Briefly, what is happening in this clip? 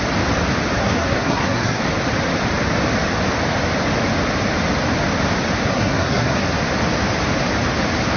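Whitewater rapids of the Deschutes River rushing in a steady, loud wash of noise.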